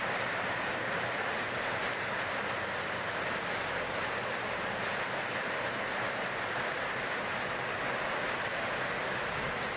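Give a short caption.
Heavy rain pouring down: a steady, unbroken rushing hiss.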